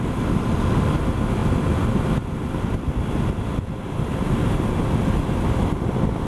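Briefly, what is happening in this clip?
Steady wind rush over the microphone of a Yamaha Super Ténéré motorcycle riding at highway speed, with the bike's engine and tyre noise underneath.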